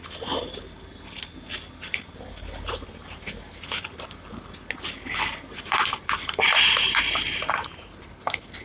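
Crinkling and rustling of a paper-wrapped gift box and satin ribbon under the fingers as a bow is tied and pulled tight, with scattered small clicks and a louder burst of crackling about six seconds in.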